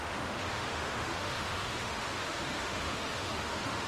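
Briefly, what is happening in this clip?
Water rushing steadily over a low river weir, a constant even hiss.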